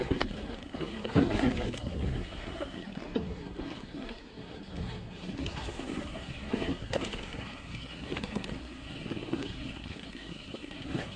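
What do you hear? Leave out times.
Mountain bike descending a dirt forest singletrack: tyres rolling over the dirt and the bike rattling, with sharp knocks over bumps.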